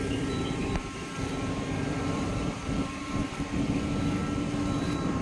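Engine running steadily, a constant drone with a few thin whining tones over a rushing noise, dipping briefly twice.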